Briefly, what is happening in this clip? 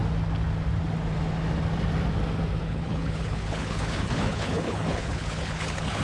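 Sea surf washing with wind buffeting the microphone, over a steady low motor hum.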